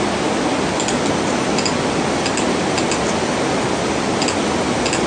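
Scattered faint clicks of a computer mouse and keyboard, about ten at irregular intervals, over a steady low hiss.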